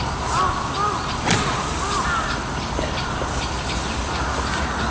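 A golf wedge shot: one crisp, sharp click of a 52-degree wedge striking the ball about one and a half seconds in, with faint bird chirps around it.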